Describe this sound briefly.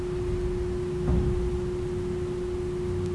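A single steady pure tone held unchanged throughout, with faint low thuds now and then.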